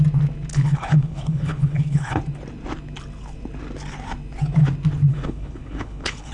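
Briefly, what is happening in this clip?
A person chewing a mouthful of soft, powdery white ice close to the microphone: a continuous run of crisp crunches and crackles, with a few louder crunches scattered through it.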